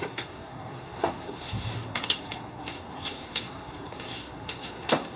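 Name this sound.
screwdriver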